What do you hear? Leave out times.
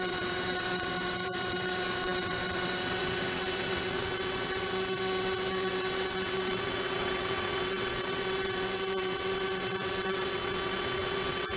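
Electric motor and propeller of an FMS Red Dragonfly RC model plane running steadily under power, heard from a camera on the plane as a steady whine rich in overtones.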